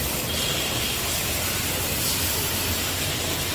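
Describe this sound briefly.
High-pressure water jet hissing steadily as it blasts grime off aluminium engine castings and an intake manifold, with a few short knocks along the way.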